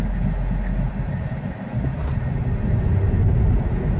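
Low road and tyre rumble inside the cabin of a Tesla electric car, with no engine sound, as it drives through traffic. The rumble dips briefly just before two seconds in, then grows louder as the car picks up speed.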